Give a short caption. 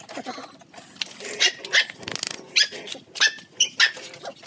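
Labrador puppies yelping.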